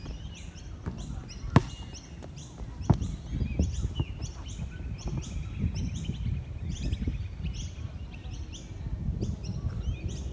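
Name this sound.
bird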